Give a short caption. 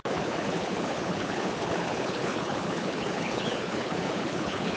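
Steady rushing of a stream flowing over rocks.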